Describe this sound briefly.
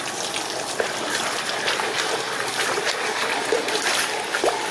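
A wooden spatula stirring and scraping a thick, wet sauce around a metal wok, with sloshing and scattered short clicks of the spatula against the pan.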